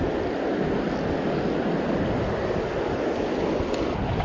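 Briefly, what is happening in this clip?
Fast mountain river current rushing steadily around the legs of a wading angler.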